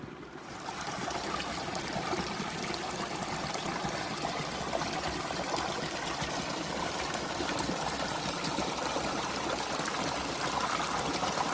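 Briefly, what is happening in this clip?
Flowing river water trickling and rushing steadily.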